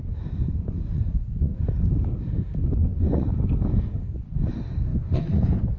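Wind buffeting the camera microphone in uneven low gusts, with footsteps on the stony trail.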